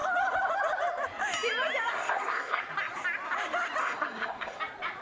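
Several people laughing at once, their voices overlapping in a lively, unbroken stream of laughter.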